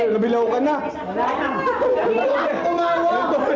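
Several people talking over one another at once: lively group chatter.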